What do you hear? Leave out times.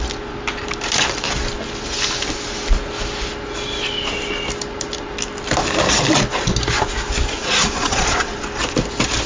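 A cardboard box being handled and opened by hand: scattered knocks and taps.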